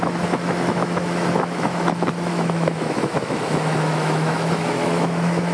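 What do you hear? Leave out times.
Small boat's outboard motor.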